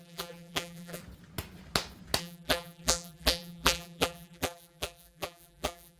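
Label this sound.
tapping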